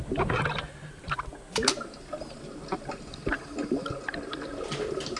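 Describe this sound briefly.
Water sloshing and gurgling around the camera, with scattered sharp clicks and knocks.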